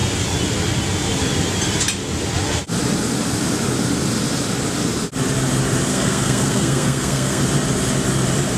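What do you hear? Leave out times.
Steady roar of a gas burner firing a bronze-melting furnace.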